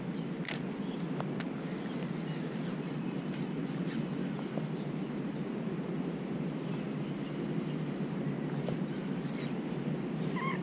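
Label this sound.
fishing reel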